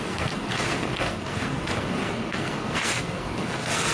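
Scissors snipping through a paper pattern sheet, with a short crisp snip every half second or so. The loudest is about three seconds in, followed near the end by a longer rustle of the stiff paper being handled.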